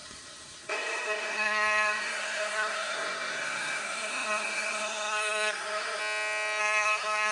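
Electric planer-thicknesser running and planing a softwood beam: a steady machine whine that starts abruptly about half a second in.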